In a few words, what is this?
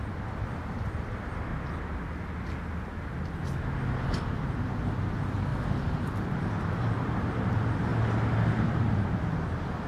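traffic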